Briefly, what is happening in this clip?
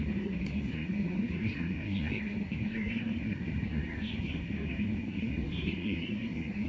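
Small birds chirping and twittering: many short, high calls from several birds, over a steady low background hum.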